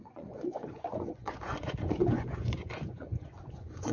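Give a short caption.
Knives chopping fish on wooden cutting boards, two people cutting at once: a run of irregular knocks and crunches.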